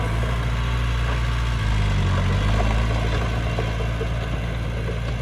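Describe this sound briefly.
Bulldozer's diesel engine running steadily while working sand.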